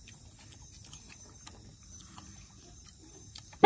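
Dog giving a single short, loud bark near the end, over faint scattered ticks.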